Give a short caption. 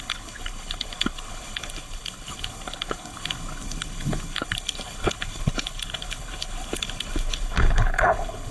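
Underwater ambience through a GoPro HERO4 Black's waterproof housing during a dive: a low, steady water hiss with scattered faint clicks.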